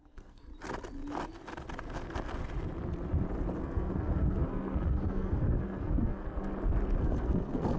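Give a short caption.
A few sharp clicks.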